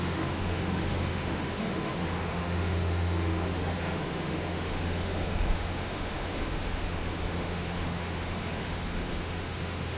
enge, am gottfried-keller-denkmal